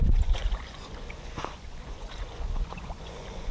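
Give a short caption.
Wind buffeting the camera microphone.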